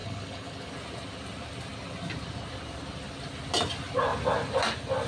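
A utensil stirring menudo in a wok, scraping and clanking against the pan in a quick run of sharp strokes starting about three and a half seconds in, over a steady low hum.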